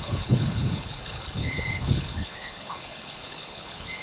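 Crickets chirring steadily in a night insect chorus. A low, uneven rumbling noise sounds through the first two seconds, and a few short high peeps come later.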